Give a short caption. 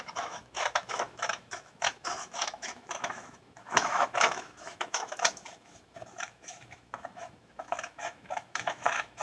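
Scissors cutting a sheet of paper: a quick, irregular run of snips with the paper rustling as it is turned.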